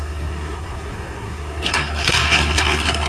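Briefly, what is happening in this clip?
Die-cast Matchbox toy fire truck pushed by hand and rolling across a wooden tabletop, faint.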